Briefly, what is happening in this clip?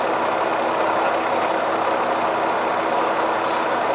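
Neoplan N4426/3 double-decker bus under way, its MAN D2866LOH27 12-litre straight-six diesel and ZF 5HP602C automatic gearbox giving a steady drone, heard on board, with no gear change.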